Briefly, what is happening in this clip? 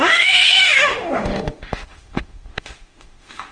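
Cats mating, with the female yowling: long, loud yowls that rise and fall in pitch.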